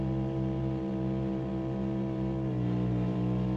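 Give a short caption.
Motorcycle engine under way.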